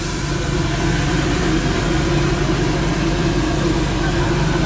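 A special-effects jet blasting a tall white plume of vapour: a loud, steady rushing noise with a low machine hum, swelling over the first second and then holding.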